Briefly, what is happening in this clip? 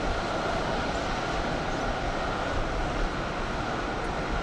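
Airliner engines running loud and steady: a broad rushing noise with a faint high whine held throughout.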